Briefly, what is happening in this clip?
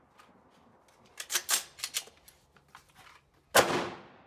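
Rifle gunshots with short echoing tails.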